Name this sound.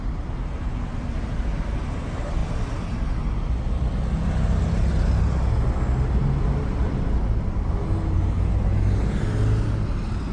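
vehicle engines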